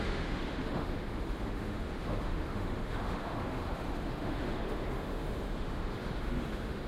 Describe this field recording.
walking in the Station, From the station hall to the platform